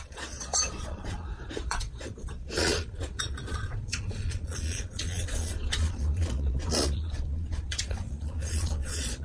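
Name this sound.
dishes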